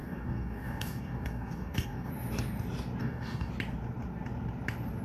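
A few sharp clicks, the loudest about two seconds in, over a steady low rumbling noise, with faint high chirps now and then.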